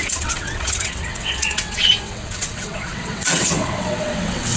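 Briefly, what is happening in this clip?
Leaves and stems rustling and brushing against the phone as it is moved among potted plants.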